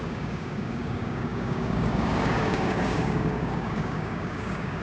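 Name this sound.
road traffic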